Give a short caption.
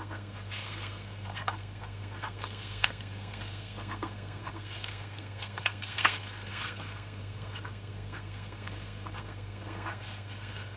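Felt-tip pen writing numbers on planner paper: short, faint scratchy strokes and taps, with a steady low hum underneath.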